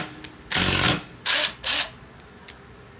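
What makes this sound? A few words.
impact driver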